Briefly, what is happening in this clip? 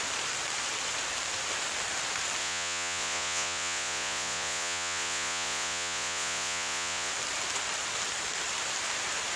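Steady rain falling in the woods, an even hiss of drops.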